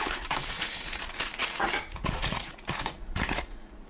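Packaging handled while unboxing: a small cardboard box opened and plastic accessory bags crinkling, with a few sharp clicks and knocks as items are set down on the desk.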